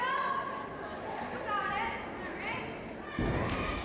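Spectators' voices and chatter echo in a large gym. About three and a half seconds in there is a dull thud as a gymnast's body comes down on the balance beam.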